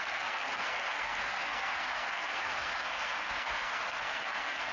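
Audience applauding steadily in a large hall at the end of a talk.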